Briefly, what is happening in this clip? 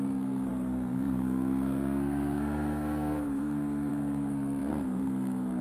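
Suzuki sport motorcycle engine running hard on track, heard from on board. Its pitch climbs and eases.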